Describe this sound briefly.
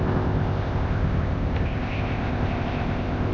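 Rental go-kart engine running under throttle, its note rising and falling through the corners, under heavy wind buffeting on the kart-mounted camera's microphone.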